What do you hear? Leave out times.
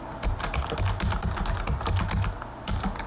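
Typing on a computer keyboard: a steady stream of rapid, irregular key clicks with short pauses between runs.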